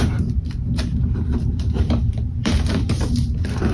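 Fingers picking and scratching at the flap of a stapled cardboard box, giving scattered small clicks and scrapes, with one sharper click a little past halfway.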